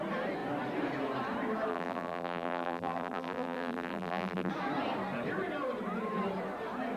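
Crowd chatter: many people talking at once, a steady babble of overlapping voices with no single voice standing out, on the muffled sound of an old VHS camcorder tape.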